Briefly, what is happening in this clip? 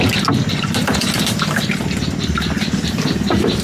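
Water splashing and dripping, with scattered knocks and clicks, as a fish trap is handled and emptied of its catch.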